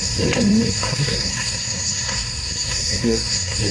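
Steady high-pitched drone of an insect chorus. About half a second in there is a short vocal sound with a sharp click, then only the insects.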